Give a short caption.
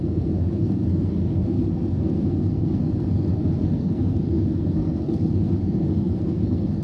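Airliner cabin noise during the climb after takeoff: a loud, steady engine and airflow rumble.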